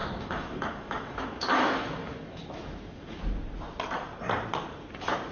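Table tennis ball clicking back and forth off bats and table in a rally, with one louder knock about one and a half seconds in as the point ends. After a short pause, the clicks of the next rally begin.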